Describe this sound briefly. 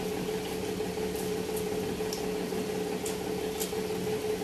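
A steady hum with a constant tone underneath, and scattered faint clicks and squishes of a person chewing food.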